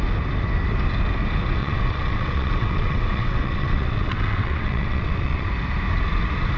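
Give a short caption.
KTM 1090 Adventure motorcycle ridden at a steady speed: its V-twin engine holds an even note over a dense, constant rush of wind and road noise.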